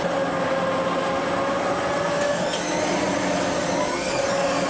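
Enterprise fairground ride machinery running: a steady mechanical hum with a slightly wavering motor whine.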